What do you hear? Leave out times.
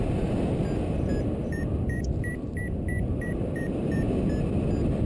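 Heavy wind rushing over the microphone in flight, with a paragliding variometer beeping in quick runs of short tones that drift up and down in pitch, its climb tone, which signals rising air. The beeping comes in four separate runs.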